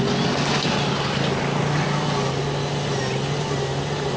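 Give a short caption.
Heavy diesel engine of a dump truck or wheel loader running steadily.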